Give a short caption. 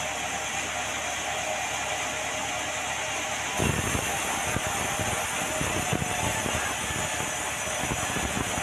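Sawmill saw running steadily and cutting through red meranti timber as the beam is fed along the roller table, with a steady whine over the noise of the cut.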